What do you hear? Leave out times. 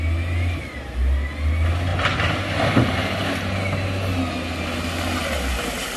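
Heavy earthmoving machinery at work: a deep diesel engine rumble that rises and falls as the engines rev, with a few sharp knocks or clanks.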